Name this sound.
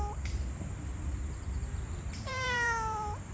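cat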